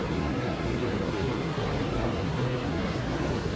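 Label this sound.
river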